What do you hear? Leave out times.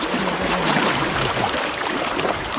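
Fast, shallow river current rushing and splashing steadily around a wading angler's legs, close to the microphone at the water surface.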